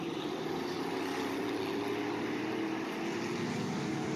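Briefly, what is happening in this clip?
A field of stock cars racing around a dirt oval, many engines running together in a loud, continuous drone whose pitch wavers up and down as the cars come round and pass.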